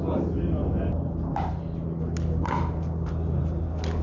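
Pickleball paddles striking a plastic pickleball during a rally: three sharp pops, roughly a second or more apart, with a few fainter ticks between them, over a steady low hum.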